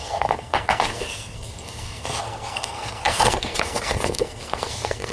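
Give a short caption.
Pages of a hardcover picture book being turned and handled: paper rustling and crinkling.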